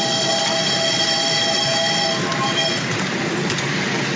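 Miniature steam train running, its wheels rumbling steadily on the track under the riding passengers, with a high ringing squeal over the rumble that fades out about two and a half seconds in.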